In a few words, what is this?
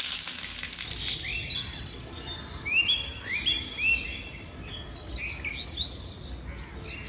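sizzling oil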